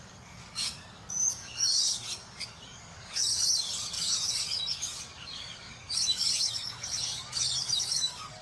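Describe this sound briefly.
A chorus of many birds chirping and singing, calls overlapping one after another, over a faint steady outdoor background.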